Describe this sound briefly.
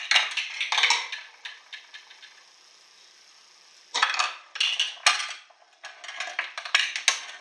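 Small balls rolling and the parts of a homemade chain-reaction machine clattering, clicking and knocking in quick runs.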